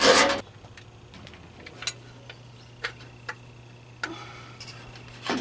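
Sheet-steel switch panel scraping and rubbing as an ignition switch is worked into it: a short scrape near the start, a few light clicks in the middle, and another scrape near the end.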